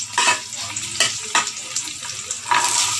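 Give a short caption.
Sliced onions frying in hot oil in a pan, with a spatula scraping and knocking against the pan several times.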